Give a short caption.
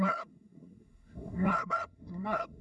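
Loud goose honks, one at a time.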